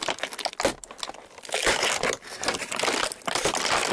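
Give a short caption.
Sharp, separate plastic clicks from small fidget toys being handled, including the buttons of a controller-shaped fidget pad being pressed.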